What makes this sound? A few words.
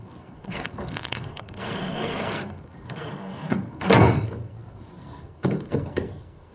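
cordless drill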